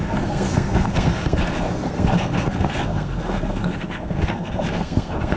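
A Renault Clio hatchback's engine running as the car turns and pulls away close by, with wind rumbling steadily on the microphone.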